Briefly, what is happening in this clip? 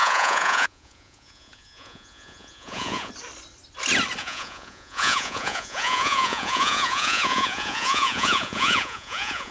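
A Traxxas Summit RC truck's brushed 775 electric motor and gear drivetrain whining, the pitch rising and falling with the throttle as it crawls up a dirt and rock pile. It comes in short stop-start bursts.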